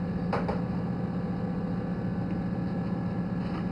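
Little Giant circulated-air incubator's fan motor running with a steady low hum. A brief soft knock about half a second in.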